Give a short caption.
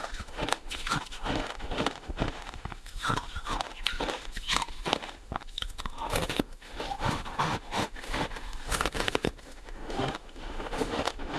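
A person biting and chewing frozen passion fruit shaved ice right at a clip-on microphone: a close, rapid, continuous run of crisp crunches.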